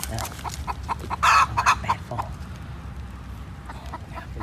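Broody hen clucking in a quick run of short calls, loudest about one and a half seconds in, then quieter and sparser. She is off her clutch of eggs and calling while disturbed.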